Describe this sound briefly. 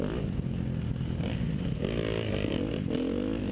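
2013 KTM 250 SX-F's four-stroke single-cylinder engine under way on a dirt track, heard close from a camera on the bike.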